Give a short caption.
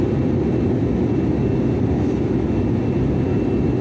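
Steady cabin noise of a jet airliner in flight, heard at a window seat beside the underwing turbofan engine: a deep, even rush of engine and airflow with a faint steady high whine.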